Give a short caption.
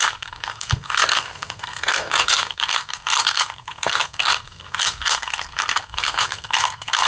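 A 3x3 Rubik's cube being scrambled with rapid twists.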